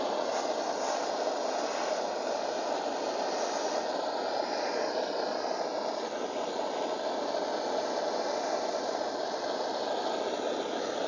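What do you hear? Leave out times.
Bernzomatic propane torch flame running steadily, heating a soldered copper pipe elbow to melt the solder joint so the fitting can be pulled off.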